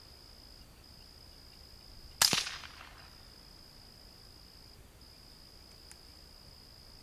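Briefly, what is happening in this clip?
Four .22 rimfire rifle shots.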